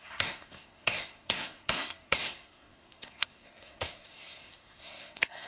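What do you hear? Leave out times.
Chunky jigsaw puzzle pieces knocked, slid and pressed together on a wooden floor by a small child's hands.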